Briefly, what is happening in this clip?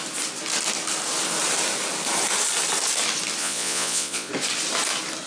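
Paper rustling and crinkling as a thin brick pastry sheet is peeled off its paper backing sheet and the paper is lifted away.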